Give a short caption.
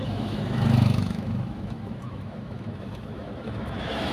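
Road traffic heard from inside a car in slow town traffic: engine and tyre noise.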